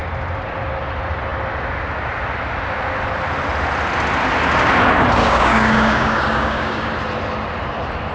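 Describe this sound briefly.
A car passing on the road.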